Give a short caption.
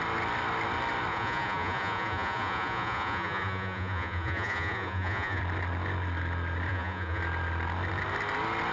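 Sprint car's V8 engine, heard from a camera on the car itself, running hard around a dirt oval.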